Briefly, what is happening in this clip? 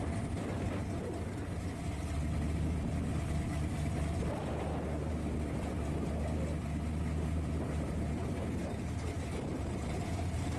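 Supercharged V8 of a 1974 Camaro Type LT pro street car running loud at idle.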